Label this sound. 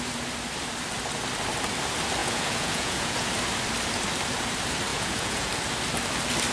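rain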